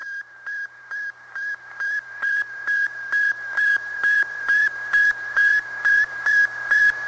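Shortwave recording of Sputnik 1's radio signal on 20 MHz: a steady whistling tone beeping about two and a half times a second over hiss, growing gradually louder.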